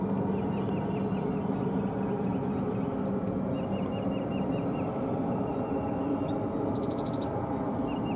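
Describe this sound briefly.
Birds singing.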